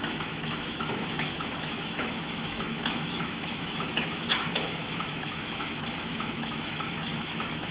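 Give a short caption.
Milking machine running in a parlour: a steady hum and hiss from the vacuum system, with faint ticks throughout.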